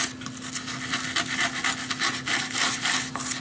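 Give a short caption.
Rubbing on a 1941 Argus AA camera as it is cleaned.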